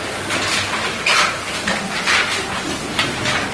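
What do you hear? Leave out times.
Lecture-room background noise: a dozen or so faint, irregular short rustles and soft clicks over a low steady hum.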